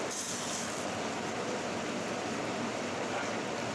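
Steady, even background rush of room noise, with a short crinkle of a clear plastic food glove about half a second in.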